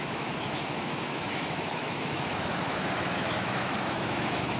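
Steady rush of floodwater pouring over a low concrete river crossing, the river still swollen after a flood.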